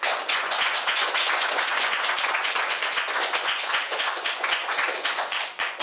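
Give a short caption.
Audience applauding.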